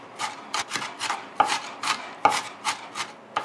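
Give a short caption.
Kitchen knife chopping an onion into fine dice on a plastic cutting board.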